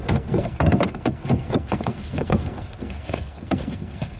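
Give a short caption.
Irregular metallic clicks and taps of a 17 mm wrench turning a stiff nut on the hood release cable bracket under a car's dashboard.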